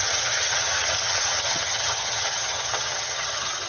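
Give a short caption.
Cracked wheat (daliya) sizzling and frying as it is poured into hot oil in a steel kadhai and stirred with a steel ladle.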